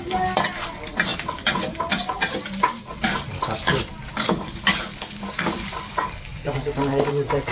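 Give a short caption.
Metal spatula scraping and clanking against an aluminium wok as eggs are scrambled, the eggs sizzling in hot oil. The strokes come fast and uneven.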